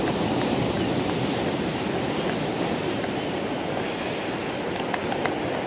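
Steady rush of sea surf washing in as the tide rises, with a few faint ticks.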